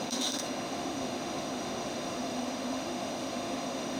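A few light metallic clicks as a cylindrical magnet is set against the metal frame of the test device, about half a second in, followed by a faint steady background hum.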